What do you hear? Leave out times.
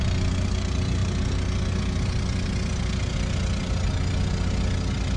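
Excavator's diesel engine running steadily while it digs a ditch.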